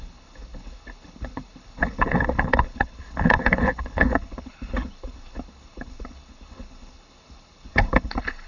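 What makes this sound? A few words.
fish splash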